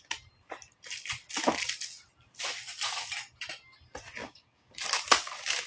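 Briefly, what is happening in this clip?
Clear plastic packaging crinkling and tearing in irregular rustles as it is pulled and peeled off by hand.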